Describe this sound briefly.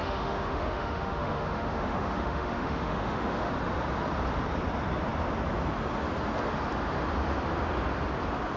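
Heavy truck diesel engines pulling away.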